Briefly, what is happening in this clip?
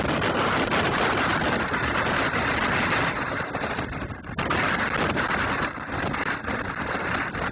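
Typhoon winds gusting at around 50 m/s, buffeting the microphone.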